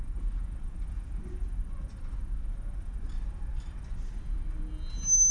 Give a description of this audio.
heavy diesel engines move container waggons around, everything is vibrating